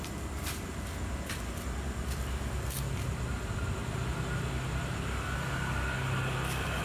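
Road traffic noise with a motor vehicle's engine running nearby, its low hum growing a little louder in the middle, with a few light clicks; the sound breaks off briefly near the end.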